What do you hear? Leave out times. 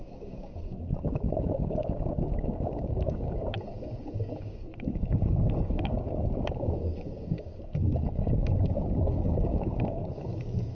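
Scuba regulator breathing underwater.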